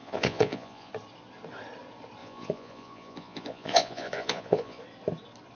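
Thin clear plastic food container being handled, with sharp plastic clicks and knocks in two short clusters, the first about half a second in and the second, louder, around four seconds in.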